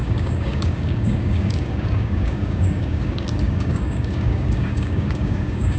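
A small dog sniffing out and crunching small treats off a rug, with scattered light clicks and faint jingles from the metal tags on its collar, over a low steady rumble.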